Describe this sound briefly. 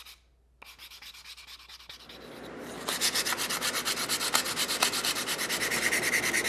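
Hand sanding a carved wooden pie server of curly soft maple and walnut with sandpaper on a sanding block.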